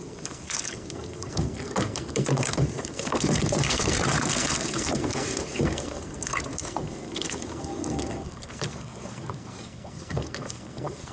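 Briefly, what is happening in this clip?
Water lapping and splashing around a sit-on-top kayak, with small clicks and knocks from handling the rod and reel.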